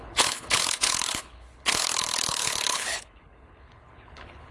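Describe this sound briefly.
Cordless impact driver with a socket hammering a lag screw out of a wooden fence gate's hinge.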